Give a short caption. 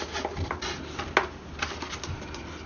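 Foam wing of an RC model airplane being set down and seated onto the foam fuselage, with light rubbing and scattered small clicks and knocks as the parts and wire leads settle into place.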